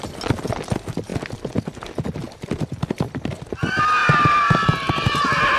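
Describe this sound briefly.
Horse hooves clip-clopping in a long run of quick, sharp knocks, with horses neighing over them.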